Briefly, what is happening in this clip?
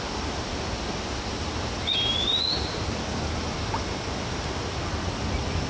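Outdoor nature ambience.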